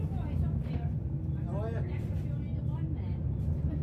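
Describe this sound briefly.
Volvo B7TL double-decker bus heard from inside the lower deck while under way: its Volvo D7C six-cylinder diesel and drivetrain give a steady low rumble.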